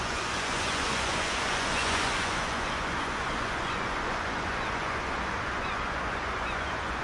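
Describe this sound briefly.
Gentle surf washing in over a shallow sandy beach, a steady hiss that swells and ebbs in slow surges.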